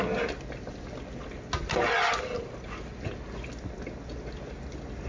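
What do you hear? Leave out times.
A metal spider strainer knocking and scraping against a frying pan a few times while potatoes are scooped out.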